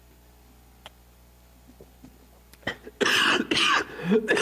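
A man coughing into his hand: a run of four or five short, loud coughs starting about three seconds in, after a near-quiet pause with a faint click.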